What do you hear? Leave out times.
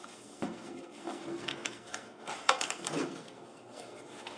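A cardboard box being opened by hand: its flaps pulled open and the earmuffs worked out of the packaging, with scraping and rustling of cardboard.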